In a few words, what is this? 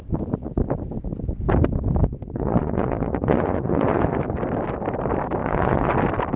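wind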